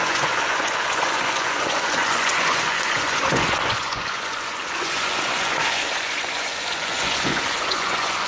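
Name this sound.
frying chicken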